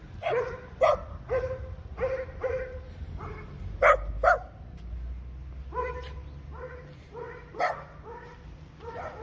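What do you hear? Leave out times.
Dog barking repeatedly in short runs of sharp barks through most of the stretch.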